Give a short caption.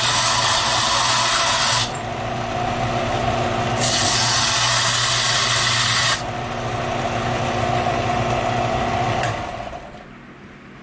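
Bench belt sander grinding down the protruding rivet ends on a knife handle, in two passes.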